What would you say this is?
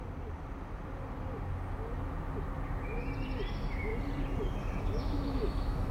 Soundscapes > Urban
Morning urban noise, birds, bells on a small city square
Recorded with Sony ICD-SX1000 at 5AM